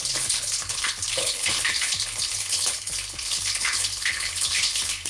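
Mustard and fenugreek seeds sizzling in hot oil in an aluminium kadai, a steady hiss full of small crackling pops.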